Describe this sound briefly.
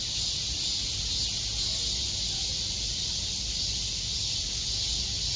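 Chorus of many cicadas calling at once: a loud, steady, high-pitched drone with no breaks.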